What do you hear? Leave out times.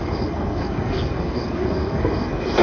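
Crickets chirping in a high, even, regular pulse.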